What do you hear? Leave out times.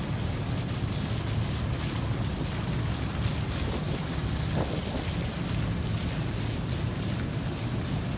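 Water pouring from an overhead pipe into an overflowing plastic trash can and splashing onto a concrete floor: a steady rushing splash over a low, even rumble.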